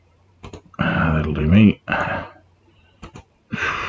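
Computer mouse button clicks: two quick double clicks, the first just over half a second in and the second about three seconds in, as menu items in the software are clicked. Between them comes a short wordless vocal murmur, and near the end a breathy exhale.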